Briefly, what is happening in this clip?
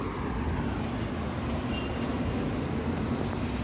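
Road traffic on a multi-lane city road: a steady rumble and hiss of car tyres and engines as cars pass.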